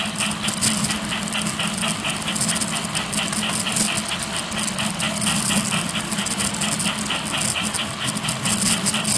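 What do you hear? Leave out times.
LGB 0-4-0 Porter G-scale model locomotive running along garden railway track, heard close up: a steady motor-and-gear hum with a fast, even clicking of wheels on the rails.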